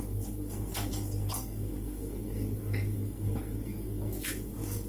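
Close-up chewing of cold leftover pizza: soft wet mouth clicks and smacks at irregular moments, over a steady low hum.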